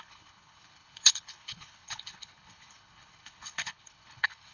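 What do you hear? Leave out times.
Plastic RC buggy suspension parts clicking and knocking against each other and the metal chassis plate as they are handled and fitted by hand.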